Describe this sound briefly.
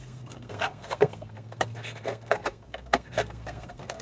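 A cardboard shipping box being handled and opened by hand: a string of irregular knocks, taps and scrapes on the cardboard.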